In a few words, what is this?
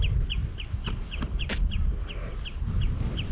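bird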